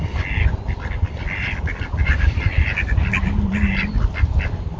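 Mallard ducks quacking, short calls repeated again and again.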